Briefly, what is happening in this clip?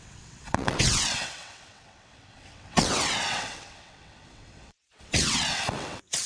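Diwali sky rockets launching one after another, about a dozen in turn.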